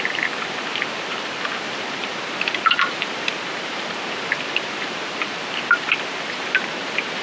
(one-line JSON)
{"title": "SBG, Gorg Negre, Obaga del Pujol - Charco", "date": "2011-07-17 17:55:00", "description": "Actividad en un charco a los pies de la pared de roca.", "latitude": "42.01", "longitude": "2.18", "altitude": "665", "timezone": "Europe/Madrid"}